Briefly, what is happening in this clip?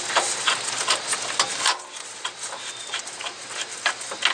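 Irregular sharp metallic clicks and ticks as the serpentine belt tensioner's mounting bolt is unscrewed by hand.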